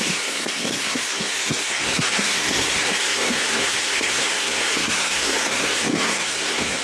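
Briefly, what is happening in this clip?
Plastic ice-fishing sleds dragged over snow and ice, making a steady hiss, with irregular crunching footsteps in the snow.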